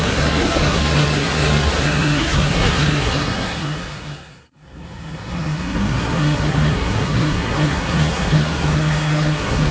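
A 150 hp outboard motor running steadily at trolling speed, a low even hum over a rushing haze. The sound fades out about four seconds in and fades back up.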